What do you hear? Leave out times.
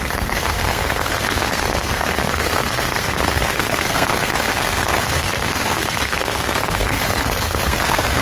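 Steady rain falling, a dense even hiss, with a few short low thumps.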